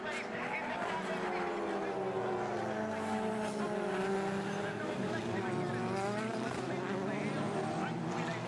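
Several touring race cars' engines running past at once, their pitches rising and falling and overlapping as the pack comes through.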